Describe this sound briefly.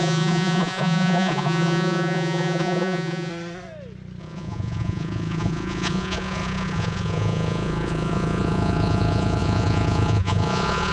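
Mini dirt bike engines revving hard.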